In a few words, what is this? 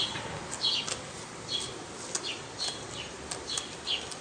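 bird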